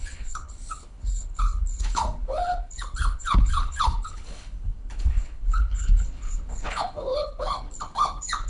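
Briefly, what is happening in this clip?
Cockapoo puppies whining: short high cries that fall in pitch, coming in quick runs.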